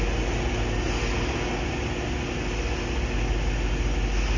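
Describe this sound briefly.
Steady low drone of running engine-room machinery, with a constant hum.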